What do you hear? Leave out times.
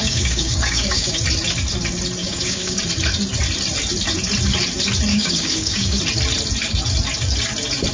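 Chicken frying in a pot of hot oil: a steady sizzling hiss with fine crackles throughout.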